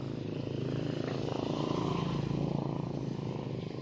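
A motor vehicle's engine running, its hum growing louder toward the middle and easing off near the end.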